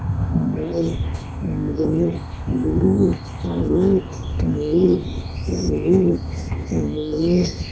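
Racing pigeons cooing, a short low call repeated over and over about every half second, with fainter high chirps over it.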